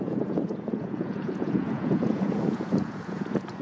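Wind buffeting the microphone: a steady, uneven low rumble with no clear call or engine note in it.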